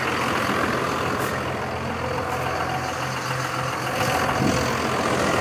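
A vehicle engine idling steadily, with a constant low hum and a fainter higher tone over it.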